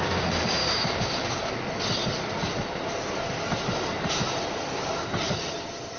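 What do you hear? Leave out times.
KiHa 85 series diesel limited express approaching and running past through the station.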